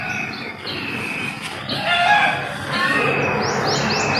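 Birds calling: scattered chirps and a rooster crowing, then near the end a quick run of about six high, rising notes.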